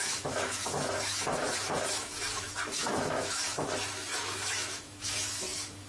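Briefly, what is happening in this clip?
A spatula stirring and scraping thick besan halwa paste, with khoya being mixed in, around a nonstick pan over low heat.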